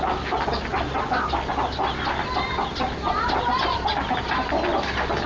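Domestic chickens clucking, with many short calls scattered throughout and a couple of longer, bending calls about two seconds in and near the end.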